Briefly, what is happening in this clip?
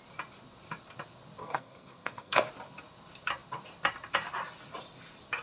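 Wooden pepper mill grinding black pepper: irregular spurts of crunchy clicks and crackles.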